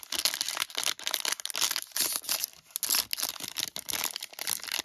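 Foil-lined plastic wrapper of a trading-card hanger pack being torn open and crinkled by hand: a dense run of irregular crackling.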